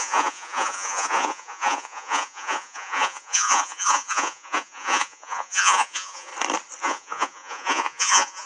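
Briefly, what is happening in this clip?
Shaved ice coated in matcha powder crunching between the teeth as it is chewed, a fast, uneven run of crisp crunches picked up close on a clip-on microphone.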